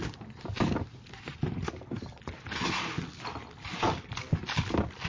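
A jumble of small handling noises from many people working with materials at once: irregular clicks, taps and clinks, with two longer rustles about three seconds in and near the end.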